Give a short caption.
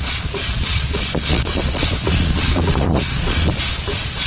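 Steam traction engine running.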